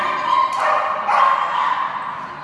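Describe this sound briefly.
A dog barking in a run of long, high yelps, about four of them.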